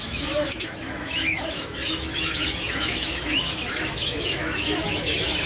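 Many birds chirping and tweeting at once in a dense chorus of short, overlapping calls, with two sharp clicks just under half a second in.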